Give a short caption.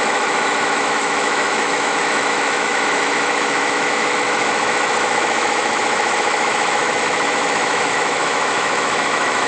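Single-engine light aircraft's engine and propeller running steadily, heard from inside the cockpit, with an even, unchanging drone.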